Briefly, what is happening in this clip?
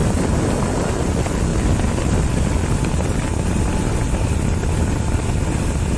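Wind rushing over the microphone of a moving open vehicle, over the steady drone of its engine with a faint whine.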